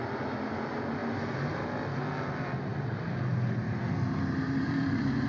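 Engines of a pack of hobby stock race cars running on an oval track, a continuous mass of engine noise that gets louder from about three and a half seconds in as the field comes through the turn.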